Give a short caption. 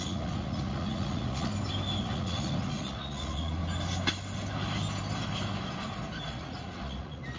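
Shantui crawler bulldozer's diesel engine running under load, with its steel tracks clanking and squealing. The engine note dips and picks back up several times as the machine works.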